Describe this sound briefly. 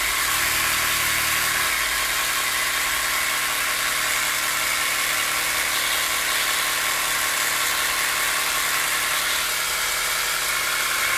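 Multilaser 12 V portable mini air compressor running steadily, its small motor and pump whirring at an even pitch as it pumps air into a car tyre that is well below pressure.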